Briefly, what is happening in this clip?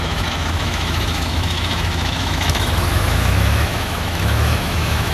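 Diesel engines of a Swaraj 735 FE tractor stuck in mud and an ACE 12XW hydra crane running with a steady deep rumble.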